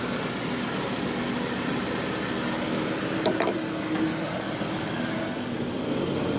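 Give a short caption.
A boat engine running steadily, with a series of sharp knocks and clunks as the damaged rudder and its fittings at the stern are handled.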